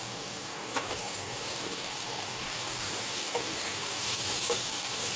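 Raw chicken pieces sizzling in hot oil with fried onions in a frying pan, the sizzle growing louder, with a few short knocks as the pieces are stirred.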